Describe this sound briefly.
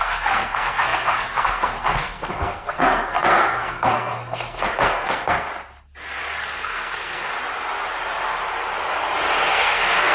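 A hand scrub brush scrubbing a soapy rubber car floor mat in quick, uneven back-and-forth strokes.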